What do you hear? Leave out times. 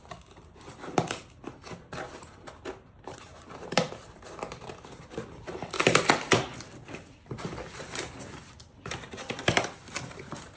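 Corrugated cardboard box being opened by hand: flaps creasing and scraping, cardboard rustling and sliding, with scattered sharp knocks and clicks.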